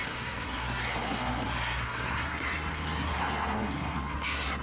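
Quick footsteps on a tarmac path come in about four seconds in, over a steady low rumble that swells a little midway.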